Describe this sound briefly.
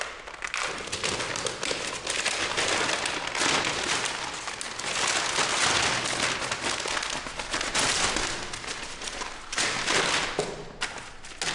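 Paper script being torn up and crumpled by hand: repeated ripping and crinkling bursts, one after another, with a few sharp knocks.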